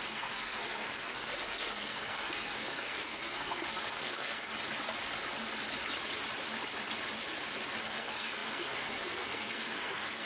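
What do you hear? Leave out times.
A stream's water running steadily, with a steady high-pitched chorus of insects over it.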